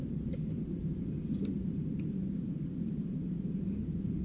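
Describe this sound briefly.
Makita cordless reciprocating saw cutting through the metal frame of a washing machine tub, running steadily.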